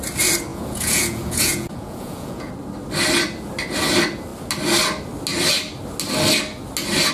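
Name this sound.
metal file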